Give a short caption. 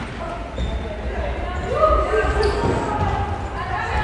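Futsal match sounds on an indoor wooden court.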